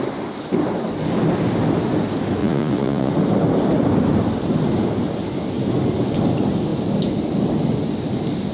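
Thunderstorm: steady heavy rain with a deep rolling rumble of thunder, which swells suddenly about a second in.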